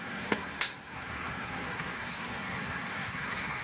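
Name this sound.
frying eggs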